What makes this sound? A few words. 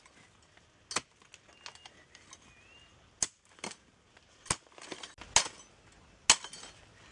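hoe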